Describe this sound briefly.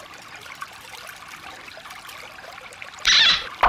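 Shallow stream trickling steadily over stones.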